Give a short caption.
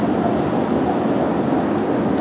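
Steady blower noise of a laminar flow cabinet running.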